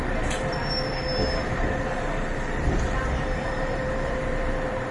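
An MTR M-Train electric multiple unit, heard from inside the car, slowing as it pulls into a station. There is steady running noise with a steady hum, and a thin high squeal about a second in.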